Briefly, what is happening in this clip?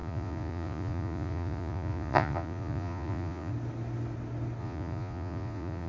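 A steady low mechanical hum.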